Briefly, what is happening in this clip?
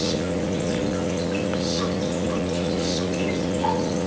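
Amazonian poison frog (Ranitomeya amazonica) calling.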